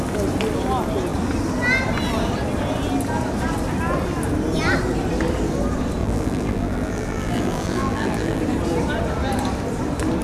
Grajski trg, Maribor, Slovenia - corners for one minute
one minute for this corner - grajski trg, hotel orel, entrance on the left side